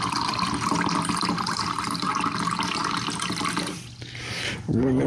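Water running from a countertop water dispenser's push-button spigot into a glass measuring cup, a steady trickle that stops suddenly about three and a half seconds in.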